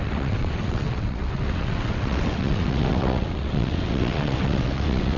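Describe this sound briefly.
Wind buffeting an action camera's microphone as a skier runs downhill, a loud steady rumble.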